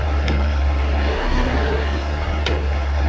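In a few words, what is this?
tow truck engine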